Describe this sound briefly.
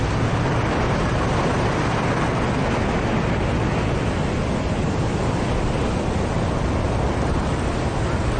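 Distant ocean surf on a beach: a continuous wash of waves with a low rumble, swelling now and then as a wave breaks and runs in.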